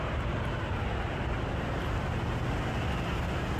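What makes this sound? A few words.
traffic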